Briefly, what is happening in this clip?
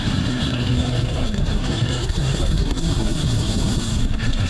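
Yamaha FJR1300's inline-four engine running at a steady cruise, with wind rushing over the onboard camera.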